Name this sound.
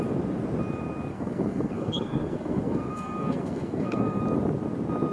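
reversing alarm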